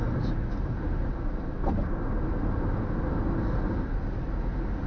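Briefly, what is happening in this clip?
Steady road noise inside a car cabin at freeway speed: a low rumble of tyres and engine that holds even throughout.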